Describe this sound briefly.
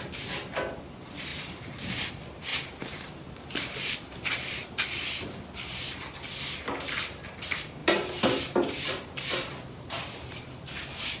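Cats chewing food from their bowls.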